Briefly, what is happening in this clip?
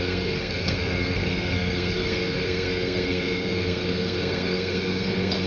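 Electric go-kart motor whining steadily while the kart is driven at speed, heard from the driver's seat.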